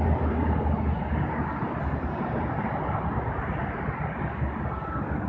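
A fire engine's diesel engine runs low and steady as the rig manoeuvres in the road. Near the end its back-up alarm starts beeping.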